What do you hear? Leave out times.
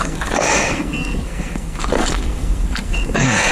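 Water splashing and sloshing in a series of short bursts as a pike is handled in a landing net at the lake surface.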